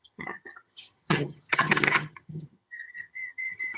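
A person whistling a run of about six short notes, each on a steady pitch and stepping slightly upward, near the end. Two loud, hissing noisy bursts come about a second in.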